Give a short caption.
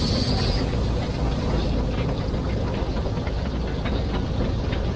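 Tjepper No. 5, a 1914 Arnold Jung steam locomotive, running along the line, heard from its footplate: a steady rumble with rattling and clattering knocks from the wheels and cab.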